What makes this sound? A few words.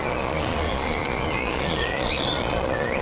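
songbird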